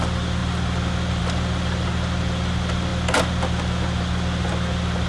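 Car engine idling steadily, with one sharp click a little under three and a half seconds in.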